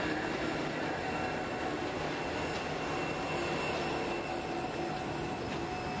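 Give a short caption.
Ballast train passing.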